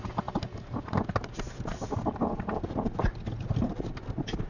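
Irregular knocks, clicks and rustling as a wiring harness and its plastic connectors are pushed and fed down behind the center console trim and carpet, with a brief scrape about one and a half seconds in.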